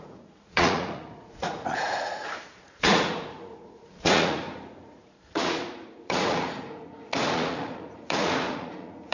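About nine sharp metallic knocks, roughly one a second, each with a short fading ring, as a 36-inch Ridgid steel pipe wrench is jerked again and again against the seized top nut of a 50-ton bottle jack. The nut does not budge.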